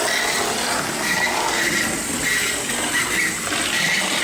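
Vintage Playart model locomotive running on the track after its wheels were clamped straight. Its motor and gears make a rattling mechanical sound, with short high squeaks repeating irregularly about twice a second.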